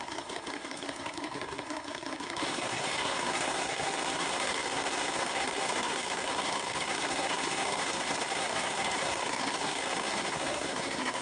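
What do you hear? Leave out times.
Stuart Models triple expansion model steam engine running on live steam, a rapid, even mechanical clatter.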